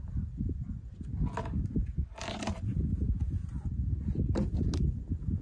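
Wind rumbling on the microphone, with a few knocks and a short scraping rush near the middle as a freshly milled wood slab is lifted off the log and set down.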